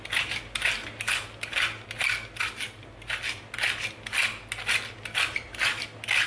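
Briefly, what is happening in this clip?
A vegetable peeler shaving a wedge of raw cabbage into fine shreds.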